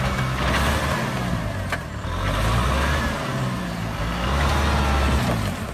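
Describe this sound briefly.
Kubota M6040 tractor's diesel engine working under load in mud, its pitch rising and falling again and again as it revs, with several abrupt breaks in the sound.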